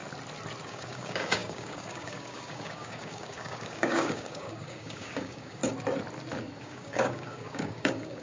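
Meat curry with mung dal cooking in a metal karahi, a steady sizzling hiss, with a spatula scraping and knocking against the pan: once about a second in, then several times in the second half as the dal is stirred in.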